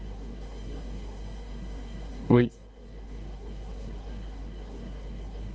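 Steady electrical mains hum, a low buzz with overtones, running under the recording. It drops out briefly just after a short spoken word a little past halfway and fades back in.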